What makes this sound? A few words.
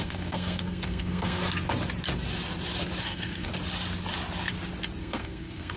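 machine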